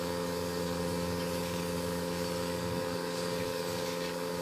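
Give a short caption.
An electric motor of detailing equipment running steadily.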